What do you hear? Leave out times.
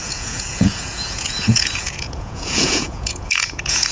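Aerosol spray-paint can hissing faintly as paint is sprayed.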